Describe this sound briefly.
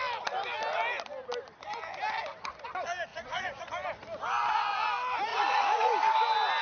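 Many men shouting and calling out over one another, players and sideline yelling during a football play.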